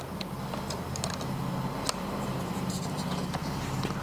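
Scattered light metallic clicks from a small ratchet wrench and battery terminal hardware as cable ends are fitted to a motorcycle battery's terminal, over a steady low hum.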